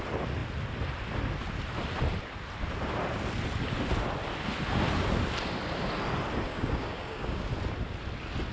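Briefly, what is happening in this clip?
Loud rushing of whitewater rapids, heard from a kayak running through them, with wind noise on the microphone.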